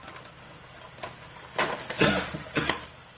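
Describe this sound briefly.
Cardboard box and paper packaging being handled.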